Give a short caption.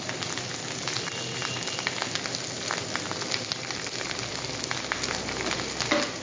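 Egg fried rice frying in a pan on a gas burner, stirred with a metal spatula.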